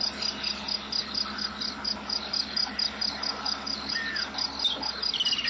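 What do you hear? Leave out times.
Outdoor natural ambience: a steady, rapidly pulsing insect trill.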